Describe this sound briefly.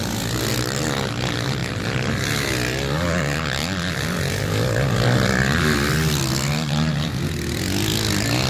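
Several motocross bikes' engines revving on a dirt track. Their pitch keeps rising and falling as the riders open and close the throttle through the corners, and more than one engine sounds at once.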